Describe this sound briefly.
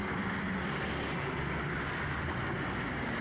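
Steady city road traffic: cars and buses passing on a busy multi-lane road, the noise swelling and easing as vehicles go by.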